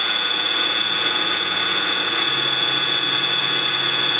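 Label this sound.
milling machine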